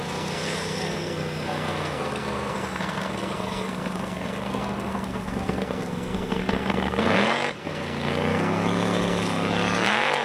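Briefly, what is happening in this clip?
Formula Offroad hill-climb cars' high-powered engines revving hard at full throttle up a steep dirt slope, the pitch rising and falling as the revs swing.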